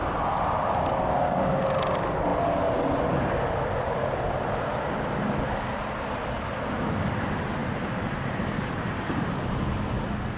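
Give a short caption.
Road traffic on a highway bridge over the river.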